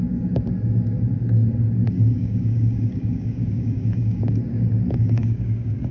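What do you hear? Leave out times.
Airbus A380 cabin noise during the climb after takeoff: a steady low rumble of the engines and rushing air, heard from a window seat inside the cabin.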